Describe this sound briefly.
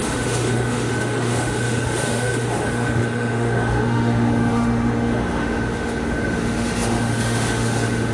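Electric blower fan of a large inflatable Halloween yard decoration running steadily, filling it with air: a constant low hum with a thin high whine over it.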